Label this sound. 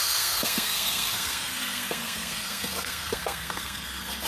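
file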